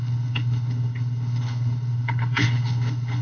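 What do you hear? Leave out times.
Sparse light clicks and taps of small metal parts being handled: a bracket and its Phillips screws being lifted out of an iPhone SE 2022 and set on a magnetic mat.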